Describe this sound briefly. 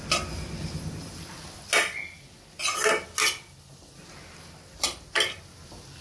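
A spoon knocking and scraping against a non-stick wok as chopped tomatoes and onions are stirred, with about eight sharp clacks spread irregularly through.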